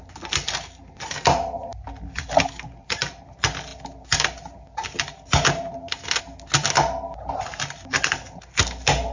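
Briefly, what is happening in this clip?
Clear plastic perler bead pegboards being pried off a large sheet of ironed, fused perler beads.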